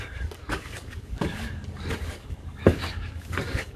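Footsteps climbing concrete steps at a steady pace, a sharp footfall about every three quarters of a second.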